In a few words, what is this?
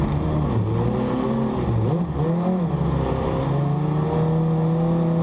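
race car engine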